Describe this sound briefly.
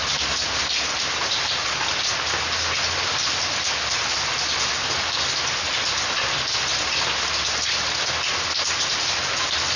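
Steady rain falling, an even hiss with many individual drops ticking sharply on a hard surface, over a faint low rumble.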